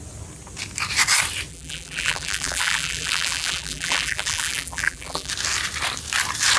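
Crisp deep-fried puri being torn apart by hand: a run of crackles and crunches starting about half a second in, loudest at about a second and a half and again near the end.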